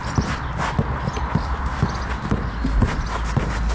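Basketball dribbled on an outdoor court: a steady run of bounces, about two a second.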